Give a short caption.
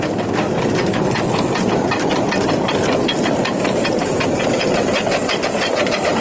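15-inch gauge miniature steam locomotive running close by, a loud steam hiss over rapid clicking of its wheels on the track.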